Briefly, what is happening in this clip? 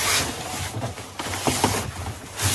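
A rolled mattress in plastic wrap sliding out of its cardboard box: cardboard scraping and plastic rustling in uneven swells, with a few small knocks.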